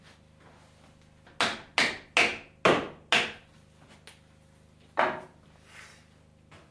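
Hammer blows driving wooden pegs into a joint of a timber roof frame: five strikes about two a second, then one more about two seconds later.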